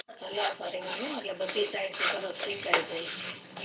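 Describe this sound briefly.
Wooden spatula stirring whole coriander seeds as they dry-roast in a nonstick pan: repeated scraping, rattling strokes of the seeds sliding over the pan.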